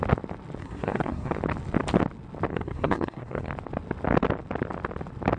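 Wind buffeting the microphone of a camera on a road bicycle moving at speed, in irregular gusts over a steady low road rumble.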